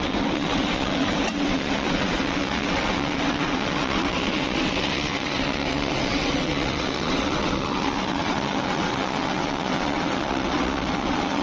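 Steady factory machinery noise: a broad even hiss with a low hum underneath.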